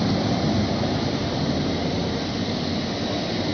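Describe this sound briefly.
Heritage electric tram running on street rails: a steady rushing, rumbling noise of wheels on track.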